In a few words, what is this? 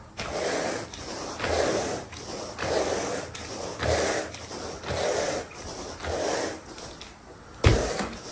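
carpet rake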